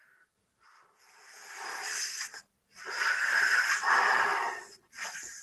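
A person blowing hard into a disposable rubber glove, inflating it like a balloon, in three breathy blows: the first builds up, the middle one is the longest and loudest, the last is short.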